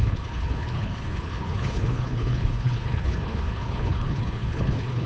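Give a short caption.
Steady low rumble of wind and road noise from a camera riding on a moving bicycle.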